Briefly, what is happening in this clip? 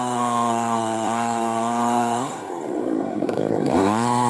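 Tuned-up New West 588 two-stroke chainsaw cutting hardwood at high revs, its engine pitch dipping and recovering several times as the chain bites into the wood and eases off.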